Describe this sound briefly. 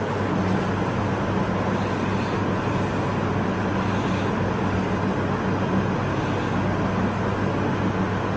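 Steady background noise: an even hiss with a low hum underneath, unchanging throughout, with no distinct strokes or knocks.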